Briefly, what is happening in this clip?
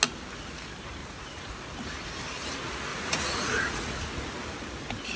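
A utensil stirring and scraping through a thick, bubbling sweet jackfruit mixture in an aluminium pan.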